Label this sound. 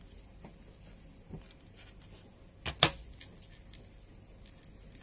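pliers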